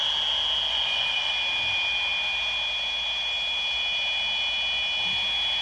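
Fisher-Price baby monitors feeding back: a steady hiss with two high whining feedback tones held at nearly constant pitch, shifting slightly near the end as the transmitters are moved against the receivers.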